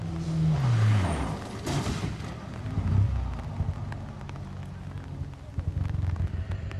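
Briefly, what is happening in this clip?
Rally car engines revving hard on a gravel special stage, the engine note climbing and dropping again and again through gear changes and lifts.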